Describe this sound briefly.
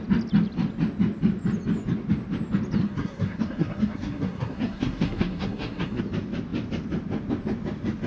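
Steam locomotive working hard as it pulls a train away.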